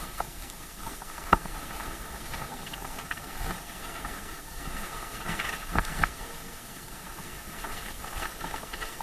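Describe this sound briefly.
Mountain bike rolling down a dirt and gravel trail: irregular clicking and rattling of the bike over bumps and tyres on loose gravel, over a steady low rumble.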